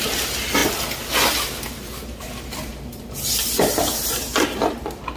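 Plastic packaging bag crinkling and rustling as a wrapped item is handled and lifted out of its box, with a few sharp knocks of the box and packaging.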